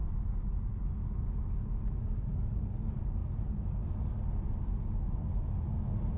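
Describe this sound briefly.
Steady low road and engine rumble heard inside a moving car's cabin.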